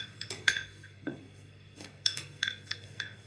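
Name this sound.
rolling pin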